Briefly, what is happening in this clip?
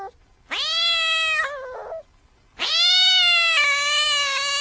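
A cat meowing over and over.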